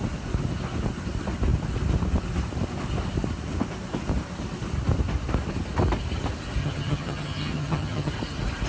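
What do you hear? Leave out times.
Steam-hauled heritage passenger train running, heard from a carriage window: a steady low rumble of wheels on track with scattered clicks from the rail joints.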